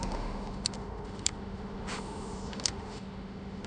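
Bow-mounted electric trolling motor humming steadily, with a few sharp clicks scattered through it.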